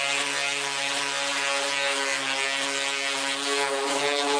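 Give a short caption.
Random-orbital sander running against a steel car hood, sanding the paint down to bare metal, with a steady gritty hiss.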